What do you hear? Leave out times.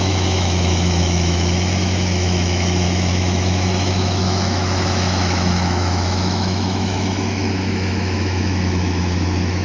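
A John Deere 7800 tractor's diesel engine working hard, pulling a cultivator through the soil. The engine note stays steady.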